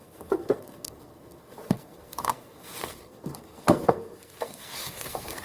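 Plastic clicks and small knocks of a fog light's wiring connector being unlatched and pulled off the lamp: a handful of separate sharp clicks, the sharpest about one and a half and three and a half seconds in.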